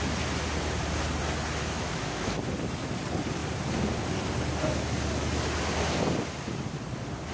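Wind buffeting the microphone over the wash of the sea against a fishing boat's hull, a dense steady rush with a low hum beneath it.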